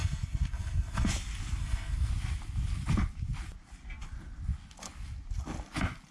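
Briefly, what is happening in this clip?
Digging by hand in stony soil: irregular knocks and scrapes of a pickaxe and loose stones.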